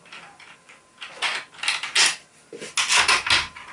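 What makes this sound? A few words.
hand on wall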